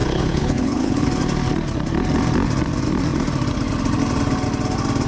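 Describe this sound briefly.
Enduro dirt bike engines running steadily as the bikes ride slowly through tall weeds.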